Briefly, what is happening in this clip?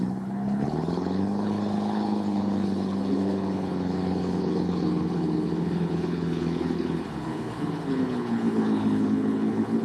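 An off-road 4x4's engine revving under load as it drives through mud, the pitch rising and falling with the throttle.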